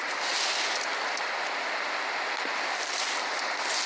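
Steady hiss of background noise, with a brief soft rush about half a second in and a faint click a little past halfway.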